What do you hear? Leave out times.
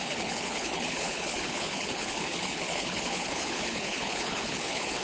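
Humsafar Express passenger coaches passing at speed at close range: a loud, steady rush of wheels on the rails.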